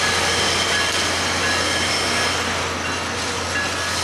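Tri-Rail passenger train with BL36PH diesel locomotives rolling past, a steady rumble of wheels on rail with faint thin high tones over it.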